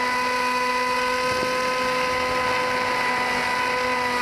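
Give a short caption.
RC plane's electric motor and propeller whining at a steady pitch in flight.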